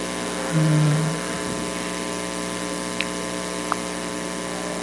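Steady electrical hum from interference on the stream's audio, a constant buzz made of many steady tones. A brief louder low tone sounds about a second in, and two faint clicks come a little after three seconds and near four seconds.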